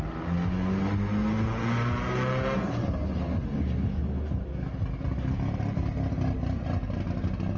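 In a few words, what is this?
car engine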